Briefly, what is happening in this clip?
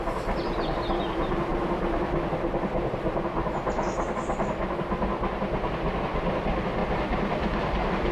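Bulleid West Country class Pacific 34028 'Eddystone', a three-cylinder steam locomotive, working hard up the 1 in 49 gradient.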